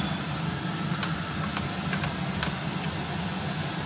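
A spatula stirring chicken filling in a frying pan, tapping the pan in a few light clicks, over a steady low mechanical hum.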